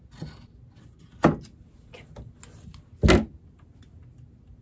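Scissors snipping through shirt fabric: a few short, sharp clicks and snips, with a louder, deeper knock about three seconds in.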